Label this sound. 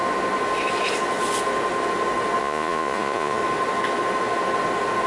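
hum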